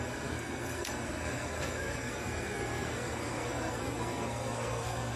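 Steady low mechanical hum of a shop's background machinery, with one light click about a second in.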